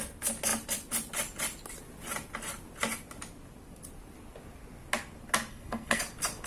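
Quick, light clicks and taps of hands handling small screws, a screwdriver and plastic parts inside an opened laptop while its CPU cooler is being taken out. The clicks come several a second at first and thin out to scattered taps after about three and a half seconds.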